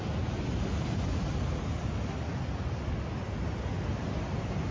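Steady rushing noise of ocean surf breaking on the beach, mixed with wind.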